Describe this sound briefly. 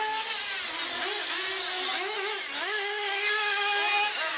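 Small nitro glow engines of radio-controlled buggies running hard, their high pitch rising and falling with the throttle as they lap. At times two engines are heard at once at different pitches.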